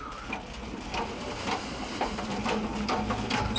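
Metal stocking cart loaded with boxes being pushed along: its wheels rumble over the hard floor, and the frame gives irregular clicks and rattles, over a steady low hum.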